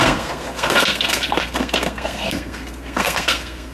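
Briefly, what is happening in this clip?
Kitchen clatter of dishes and a plastic cup being handled at a cupboard and set on a wooden counter: a string of sharp clicks and clunks with short pauses between them.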